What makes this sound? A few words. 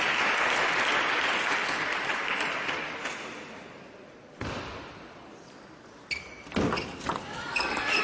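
applause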